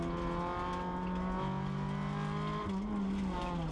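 Renault Clio rally car's engine heard from inside the cabin, running hard with its pitch holding with small steps, then the revs falling steadily near the end.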